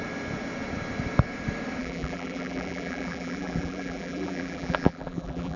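Hand-held hot-air plastic welding gun running, its blower giving a steady rush of air with a faint high whine, while it welds vinyl rod into a sheet vinyl seam. The air noise drops about four and a half seconds in, and a few sharp clicks come near the end.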